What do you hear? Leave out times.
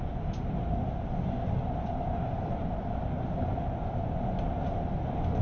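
Guangzhou Metro B2-series subway car running, heard from inside the car: steady rumble of wheels on rail and running gear.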